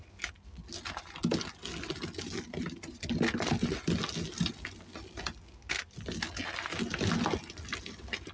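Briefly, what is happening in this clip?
Hands crushing and crumbling blocks of dyed, reformed gym chalk: irregular crunching and crackling, with crumbs and powder pattering down into a plastic tub.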